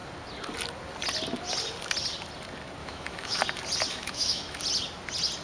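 Grain mash of crushed Pilsner malt and hot water being stirred with a long plastic spoon in a large pot, sloshing and splashing in irregular strokes, a few a second, with light clicks.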